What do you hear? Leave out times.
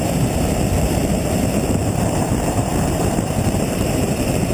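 Gyrocopter in flight: a steady, loud rush of engine, propeller and rotor noise mixed with wind blowing over an outside-mounted microphone, with no separate events.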